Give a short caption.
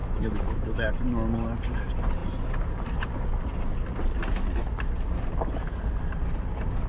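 Four-wheel-drive vehicle driving over a loose gravel and rock road, heard from inside: a steady low rumble of engine and tyres, with frequent small knocks and rattles as the wheels go over stones.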